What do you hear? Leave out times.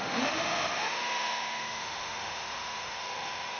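Cordless drill driving a 2-inch diamond hole saw through a metal speaker grill.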